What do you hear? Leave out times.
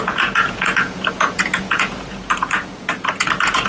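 Typing on a computer keyboard.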